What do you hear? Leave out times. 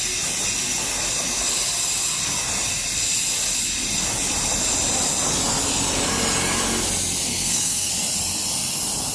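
Gas brazing torch flame hissing steadily while heating a copper pipe joint.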